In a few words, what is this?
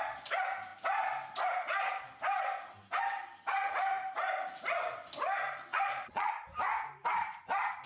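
dog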